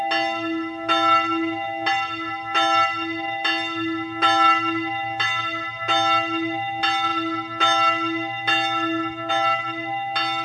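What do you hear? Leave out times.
The third bell of the Kreuzkirche in Wehrendorf ringing on its own. Its strokes fall evenly, and each one leaves a lingering ringing tone.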